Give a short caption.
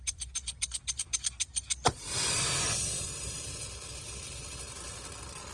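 Brazing torch being lit.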